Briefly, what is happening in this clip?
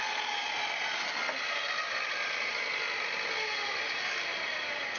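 10-inch portable table saw's motor and blade winding down after being switched off.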